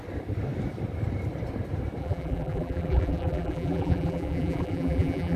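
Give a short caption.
Double-stack container freight train wagons rolling past: a steady, low rumble of steel wheels on rail.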